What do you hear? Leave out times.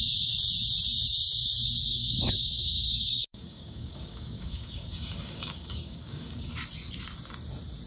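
A steady, high-pitched summer chorus of cicadas, with a low rumble underneath.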